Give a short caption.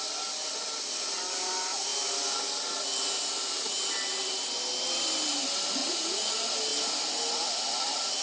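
Angle grinder's abrasive disc grinding the hardened steel teeth of a truck differential's spiral bevel pinion: a steady, high hissing grind of disc on steel.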